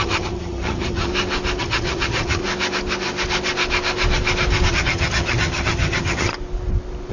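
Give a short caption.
Hand sanding.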